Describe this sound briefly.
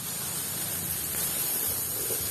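Rice plants rustling and brushing against the body and camera as someone pushes through a paddy, over a steady high hiss.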